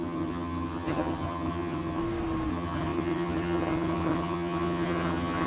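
Electric scooter's motor whining at one slightly wavering pitch over a steady low rumble. The whine breaks off about a second in, then returns, and drops out again near the end.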